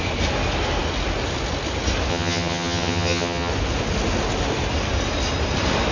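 Autorack freight cars rolling past: a steady rumble of steel wheels on rail, with a few brief high wheel squeals.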